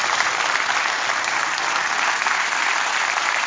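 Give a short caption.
Audience applauding.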